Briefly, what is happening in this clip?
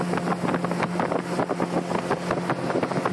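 Small boat motor driving an aluminium jon boat at a steady cruising speed, one constant engine drone that holds its pitch.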